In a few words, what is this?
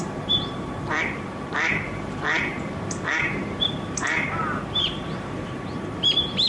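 hawfinch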